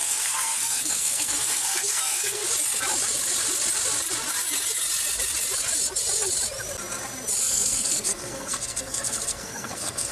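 Stick-welding arc crackling and sizzling on steel tubing, breaking off briefly a few times in the second half as the arc stops and restarts.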